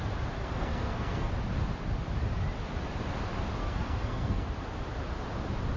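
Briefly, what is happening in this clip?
Surf breaking and washing up on a sandy beach, mixed with wind blowing across the microphone; a steady noise with no separate events.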